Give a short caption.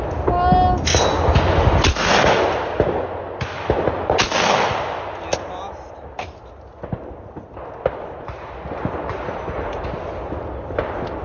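Shotgun shots on a clay-shooting course. They come at irregular intervals, some single and some in quick pairs. The near ones are loud with a long echoing tail, and others are distant and faint.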